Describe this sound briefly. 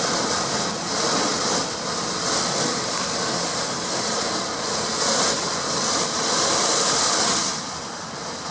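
Hurly Burly fountain firework burning.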